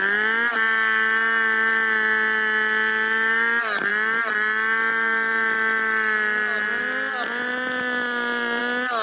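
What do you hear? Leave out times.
Two-stroke chainsaw running at full throttle while ripping a santol log lengthwise into lumber, freehand.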